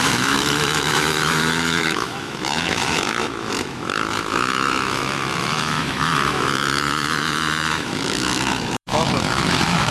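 Racing quad (ATV) engines revving up and down as the quads race round a motocross track, several engine notes rising and falling in pitch. The sound cuts out for an instant about eight and a half seconds in.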